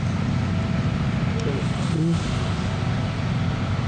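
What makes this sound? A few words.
golf club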